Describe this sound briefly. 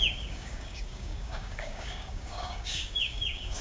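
Birds chirping: short falling notes in groups of two or three, heard a few times.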